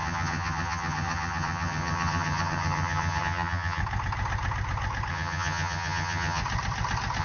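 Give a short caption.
International UD-236 diesel engine in a road grader, running steadily at idle.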